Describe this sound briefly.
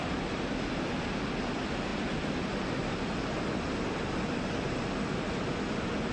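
Steady mechanical noise of rubber hose production machinery, knitting and spiral hose lines, running in a factory hall.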